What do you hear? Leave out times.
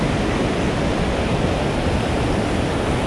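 Steady rushing of river water pouring over a low dam and churning below it, an even, unbroken roar.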